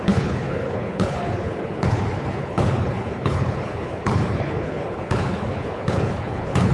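A basketball dribbled on an indoor court floor, bouncing steadily a little more often than once a second, about a dozen bounces in all.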